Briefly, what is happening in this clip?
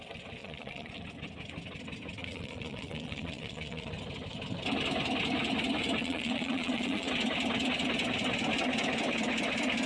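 Old tractor's diesel engine running steadily as the tractor drives through the field.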